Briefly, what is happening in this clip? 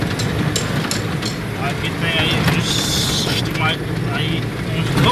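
Engine and road noise inside a moving vehicle: a steady low hum with scattered small rattles and clicks.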